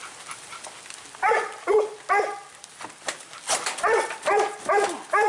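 A dog barking repeatedly, starting about one and a half seconds in: three barks, a short pause, then a quicker run of five barks.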